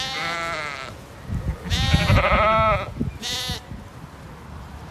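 Zwartbles sheep bleating: three wavering calls in quick succession, the middle one the longest and loudest.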